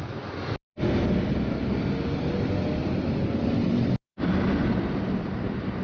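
Road and engine noise of a moving car heard from inside the cabin: a steady rumble and hiss, broken twice by short moments of silence.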